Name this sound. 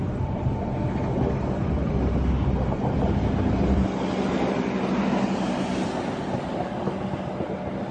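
passenger train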